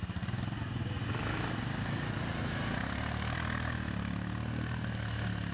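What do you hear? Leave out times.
Quad ATV engine running and revving as it drives through a shallow river, its pitch rising and falling with the throttle, over a steady rush of water splashing.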